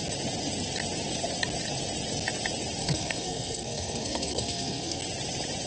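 Steady hiss of rain falling, with faint scattered ticks of drops.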